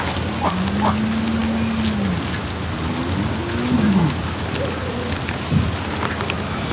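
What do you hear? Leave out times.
Pen birds calling, ducks among them: several low, drawn-out arching calls, over scattered small clicks and rustling as guinea pigs munch greens.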